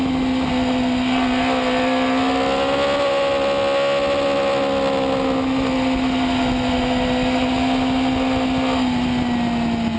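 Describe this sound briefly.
Race sport bike's engine at high revs heard from onboard, its pitch slowly rising and falling through the corners, with wind rushing over the fairing.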